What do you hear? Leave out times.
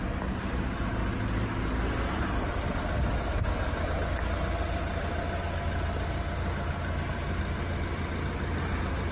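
Renault Trafic 1.6 dCi four-cylinder diesel engine idling steadily.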